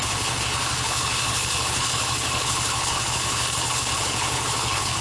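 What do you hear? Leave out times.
Large sawmill band saw running steadily, its blade cutting through a log slab, with a deep, even hum from the machine's drive under a continuous hiss of sawing.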